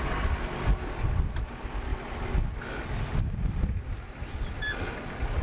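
Off-road 4x4 engine running with a low rumble that rises and falls unevenly.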